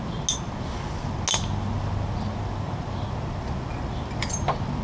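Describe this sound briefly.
Scattered metal clinks from a motorcycle front brake caliper being handled.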